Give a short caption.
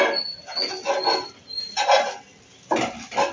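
Metal spatula chopping and scraping through an omelette on a cast-iron tawa.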